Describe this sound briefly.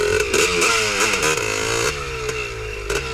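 Honda TRX250R quad's two-stroke single-cylinder engine revving up and down repeatedly under throttle on sand.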